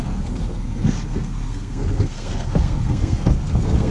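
Wind buffeting the microphone aboard a small fishing boat: a steady low rumble, with a few faint knocks.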